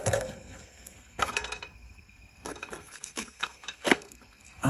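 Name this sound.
clicks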